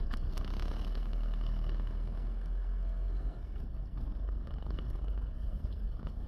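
A vehicle driving, with a loud, steady low rumble of engine and road noise and scattered clicks and rattles over it.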